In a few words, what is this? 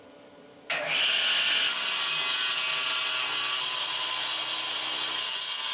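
table saw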